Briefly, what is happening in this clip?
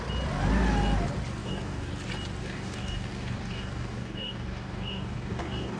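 Nissan 25 forklift's engine running steadily.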